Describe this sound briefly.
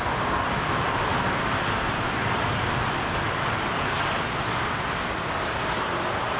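Steady road traffic noise.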